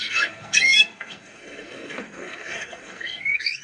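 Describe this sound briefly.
Canaries calling with many short chirps that sweep up and down in pitch, mixed with scattered sharp clicks and taps.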